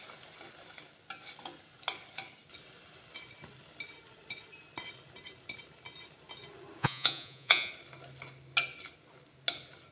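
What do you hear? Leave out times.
Chopsticks stirring and tossing instant noodles with chopped tomatoes in a stainless steel pot.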